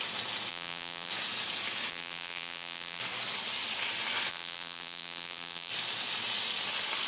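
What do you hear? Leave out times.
Skin-on chicken steaks frying in a little hot oil in a wok: a steady sizzle.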